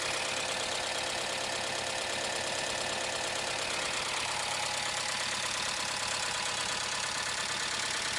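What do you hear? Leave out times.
Nissan Figaro's 1.0-litre turbocharged four-cylinder engine idling steadily, heard close up over the open engine bay.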